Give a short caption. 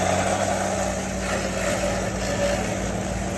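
Engine of a rail tamping machine running steadily.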